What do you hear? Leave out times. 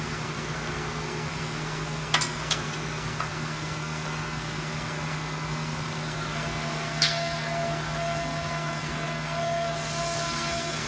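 Industrial plastics-processing machinery running steadily.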